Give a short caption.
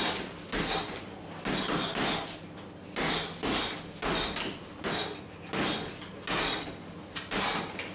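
Boxing-gloved punches landing on a hanging heavy punching bag, thrown in quick combinations of several hits with short pauses between them.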